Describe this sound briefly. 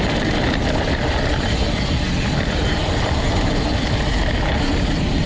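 Mountain bike ridden at speed over a dirt trail: steady tyre rumble and rattling of the bike.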